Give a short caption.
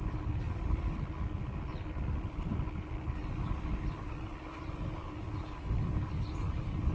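Wind rumble on the microphone and road noise from a small vehicle riding along a paved path, over a faint steady hum.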